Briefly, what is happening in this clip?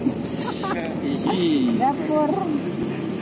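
Indistinct people's voices talking over a steady low hum.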